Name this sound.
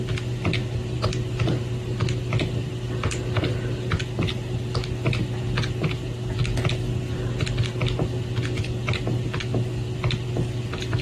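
calculator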